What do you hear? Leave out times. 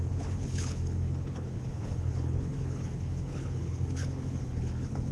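Outboard motor of a small center-console boat idling, a steady low hum, with wind on the microphone and water slapping at the hull.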